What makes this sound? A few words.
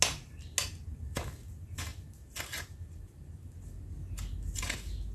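garden tool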